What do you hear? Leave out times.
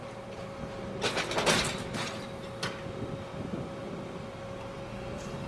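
Mariazellerbahn narrow-gauge electric train running: a steady rumble with a constant hum.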